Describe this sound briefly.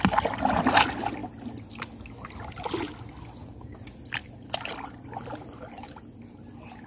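Water splashing and trickling.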